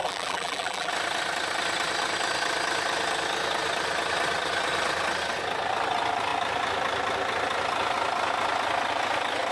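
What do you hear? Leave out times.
Diesel engine of a 2008 Hyundai Universe coach idling steadily, heard up close at the open rear engine compartment.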